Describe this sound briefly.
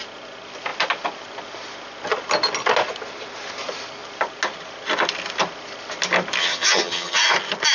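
A run of sharp clicks.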